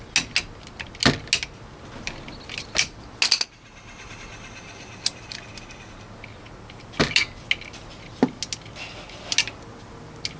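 Irregular sharp metallic clicks and clinks of a wrench working a bolt at the front brake caliper of a 1997 Honda Civic EX as the bolt is tightened from behind.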